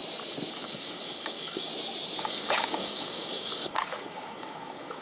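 Steady high-pitched insect chorus droning without a break, with three short sharp clicks; the two loudest come about three and four seconds in.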